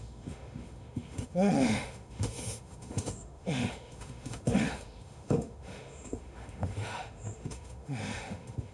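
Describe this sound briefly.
Irregular sharp knocks and thuds of boots stamping and shifting on a car tyre, forcing its bead down over the wheel rim.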